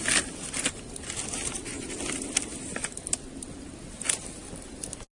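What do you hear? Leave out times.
Campfire embers under a clay roof tile of cooking meat crackling faintly with scattered sharp pops.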